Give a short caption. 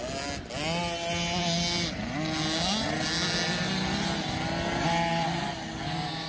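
Small two-stroke 50cc motocross bike engine, a KTM SX50, revving hard.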